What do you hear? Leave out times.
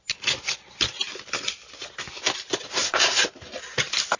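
Cardboard product box being cut open with a utility knife and unpacked.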